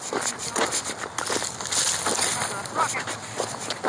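Footsteps walking over dry grass and dirt, an irregular series of soft steps, with faint voices in the background.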